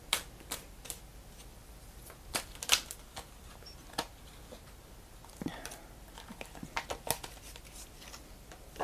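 A deck of tarot cards being shuffled by hand: soft, scattered taps and flicks of the cards, a dozen or so, at an uneven pace.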